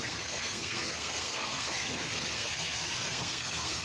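Water running steadily into a bathtub from the tap.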